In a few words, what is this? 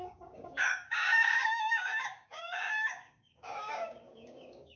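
rooster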